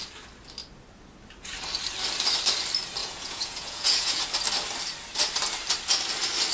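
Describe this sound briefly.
Metal bottle caps clattering and clinking against each other as a motorized LEGO Technic bulldozer grinds and pushes through a pile of them, with the small whir of its plastic gearing.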